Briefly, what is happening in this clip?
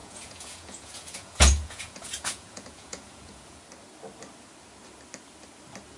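Apple Pencil tip tapping and stroking on the iPad Pro's glass screen: faint scattered clicks.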